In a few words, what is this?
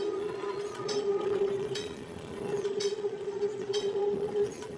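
electric locomotive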